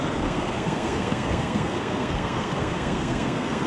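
Small mountain creek running steadily, water splashing over rocks in shallow riffles and little cascades.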